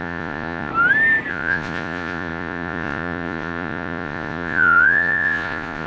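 A person whistling two short phrases about four seconds apart, each dipping and rising in pitch, over a steady background hiss.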